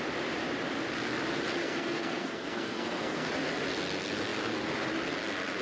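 Several motocross bikes' engines running hard together inside an indoor arena, blending into a steady, loud, even wash of engine noise.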